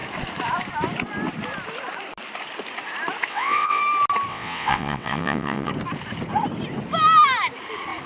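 Water splashing as a person at the back of a raft kicks her legs in the river to push it along, with voices calling out: one held call about four seconds in and another near the end.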